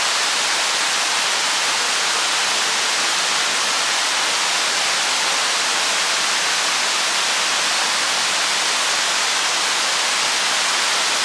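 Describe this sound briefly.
Steady rush of a waterfall cascading over rock tiers, an even hiss of water with little low rumble.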